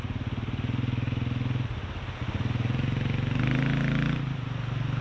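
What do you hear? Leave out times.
Dual-sport motorcycle engine running as the bike rides away, its note rising and falling with the throttle.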